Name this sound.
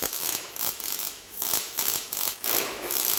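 welder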